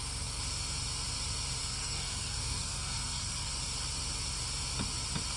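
Spirit box putting out a steady hiss of static, with three brief blips of sound breaking through near the end.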